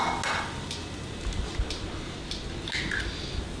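Light clicks and knocks of ceramic bowls being handled as an egg is cracked into a small bowl. Two sharper knocks come about a third of a second apart right at the start, followed by a few faint taps.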